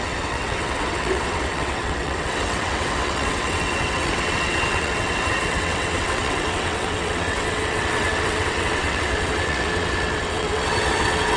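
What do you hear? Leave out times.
Norfolk Southern freight train passing: diesel locomotives running and freight cars rolling in a steady rumble.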